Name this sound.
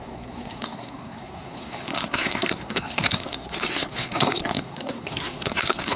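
plastic packaging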